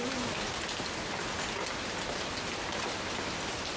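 Rain falling in a rainforest: a steady patter with many separate drops ticking. A bird's low, steady call, already sounding as it begins, ends about half a second in.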